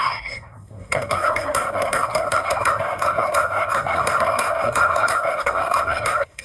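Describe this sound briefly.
Metal spoon stirring matcha in a ceramic mug: fast, continuous clinking against the sides with the mug ringing.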